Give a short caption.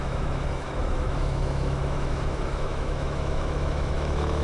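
Motorcycle engine pulling away and accelerating.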